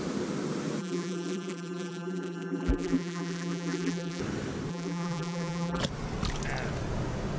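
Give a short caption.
Steady rush of water pouring through a dam spillway.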